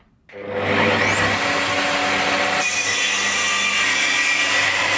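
DeWalt plunge-cut track saw: a click, then about half a second in the motor starts with a rising whine up to full speed and the saw runs on steadily, cutting along its guide rail through plywood.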